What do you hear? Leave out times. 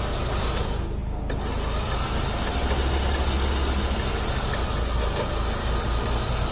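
Flatbed tow truck's engine running steadily while its winch pulls a car up the bed by a cable.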